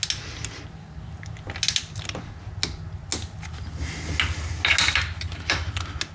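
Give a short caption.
Torque wrench ratcheting in short runs of quick clicks as the oil filter housing bolts are torqued to 22 newton meters. A faint low hum comes and goes underneath.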